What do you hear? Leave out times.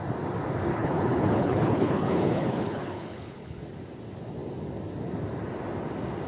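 Ocean surf breaking and washing up a pebble beach.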